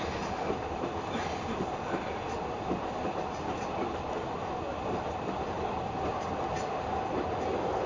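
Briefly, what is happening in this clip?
Diesel railcar running along metre-gauge track, heard from inside the cab.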